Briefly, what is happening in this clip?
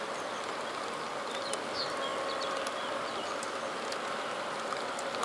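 Steady outdoor hiss of light rain over a meadow.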